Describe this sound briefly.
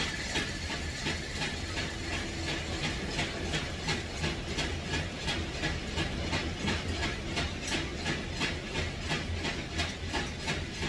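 A machine running steadily, with a rapid, even clatter and a steady high whine.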